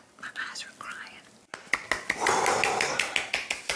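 Soft whispering, then a rapid run of about a dozen sharp clicks or taps, roughly five a second, over a rustling noise.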